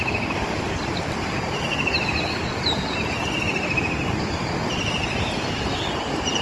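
Birds calling in short trilled chirps, repeated every second or so at a few different pitches, over a steady outdoor hiss of wind and moving floodwater.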